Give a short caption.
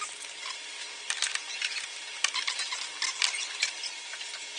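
Fast-forwarded handling sounds of a Fujifilm X-T100 camera and a Godox TT520II flash: rapid, high-pitched clicks, taps and squeaky chirps as buttons are pressed and the flash is fitted and handled.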